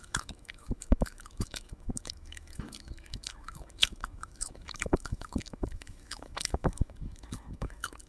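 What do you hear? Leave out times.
Chewing gum right at a microphone: wet, sticky smacks and sharp mouth clicks in an irregular stream.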